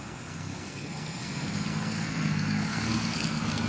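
Farm tractor's diesel engine running steadily as it drives, growing louder as it comes closer.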